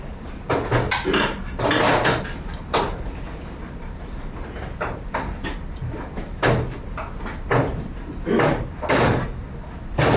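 Irregular clacks and knocks of hard objects as LED video-wall cabinets and their fittings are handled on a steel mounting frame, the loudest about nine seconds in.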